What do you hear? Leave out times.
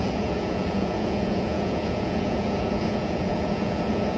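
A steady, even background hum with a faint high tone running through it, with no distinct events.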